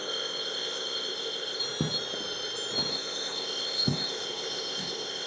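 Steady high-pitched whine of a 1/14 RC hydraulic bulldozer's electric hydraulic pump while the rear ripper is raised and lowered; the whine dips briefly in pitch in the middle as the ripper cylinder takes load, with a few soft knocks about a second apart.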